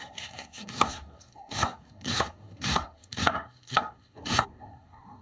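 Kitchen knife mincing an onion on a wooden cutting board: a few light cuts, then about seven firm chops, roughly two a second, that stop about four and a half seconds in.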